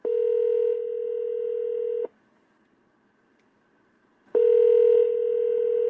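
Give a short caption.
Telephone ringback tone.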